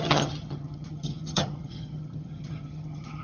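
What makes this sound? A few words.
engine idle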